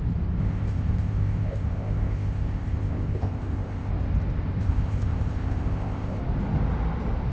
bookseller, street, munich, yellowpress, coins